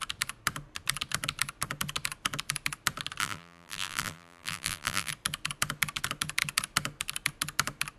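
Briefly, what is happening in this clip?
Akko 3087 V2 DS Ocean Star mechanical keyboard with Akko V2 switches being typed on fast, in runs of keystrokes broken by brief pauses.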